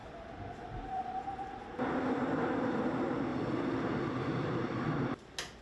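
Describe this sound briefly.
Subway train running, heard from inside the passenger car.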